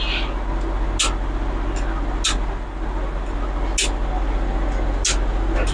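Circuit breakers in a GE PowerMark Gold breaker panel being snapped on one at a time: six sharp clicks, about one every second and a quarter, over a steady low hum.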